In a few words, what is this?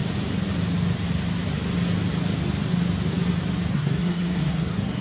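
background noise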